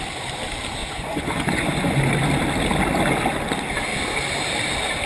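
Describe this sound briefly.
Scuba regulator exhaust heard underwater.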